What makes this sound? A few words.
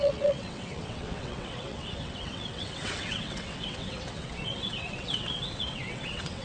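hoopoe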